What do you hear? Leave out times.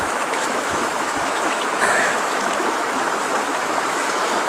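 Steady rush of a small creek's running water.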